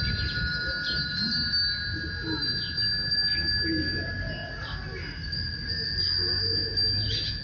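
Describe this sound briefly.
Small hanging temple bells tinkling faintly and steadily, like wind chimes.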